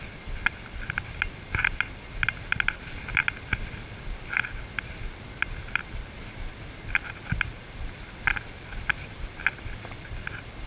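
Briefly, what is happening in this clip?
A horse walking along a leaf-strewn trail.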